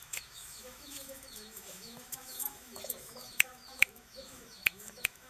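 Small birds chirping in a quick, steady run of short falling notes, with a few sharp taps in the second half.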